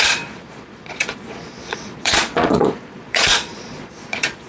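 Citadel PAT 12-gauge pump shotgun being racked by hand with live shells: a series of sharp clacks as the slide is worked back and forward and a shell is ejected and drops onto the bench. The action cycles without a double feed.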